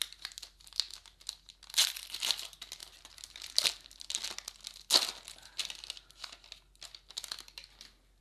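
Foil-lined wrapper of an Upper Deck Series 2 baseball card pack being torn open and peeled back, crinkling continuously, with sharper crackles about two, four and five seconds in.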